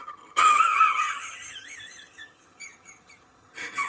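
A man crying with joy in exaggerated, high-pitched wails, his voice wobbling up and down in pitch; the wailing starts loud about half a second in and fades away over the next two seconds.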